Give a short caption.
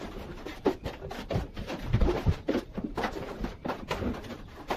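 Hand plastering tools scraping and tapping on gypsum plaster (Rotband) on a window reveal and wall, an irregular run of scrapes and light knocks.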